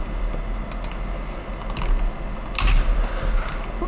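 A few faint, separate clicks of a computer keyboard and mouse as text is pasted into a web page, the loudest a little under three seconds in.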